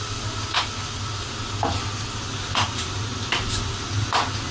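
A floured ball of chapati dough patted between the palms: six sharp slaps, irregularly spaced about a second apart, over a faint steady low hum.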